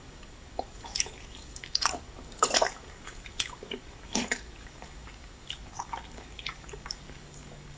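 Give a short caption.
Close-miked mouth sounds of someone biting and chewing raw salmon sashimi: many short, irregular clicks and smacks.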